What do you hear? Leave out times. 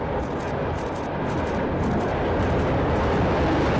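Roar and rumble of a high-rise tower's demolition collapse played in reverse.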